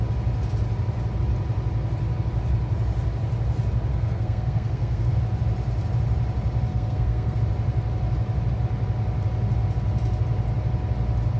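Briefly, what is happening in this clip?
Steady engine drone and road noise inside a Scania K360EB4 coach with an Irizar i6 body on the move, running evenly with a faint steady whine above the low hum.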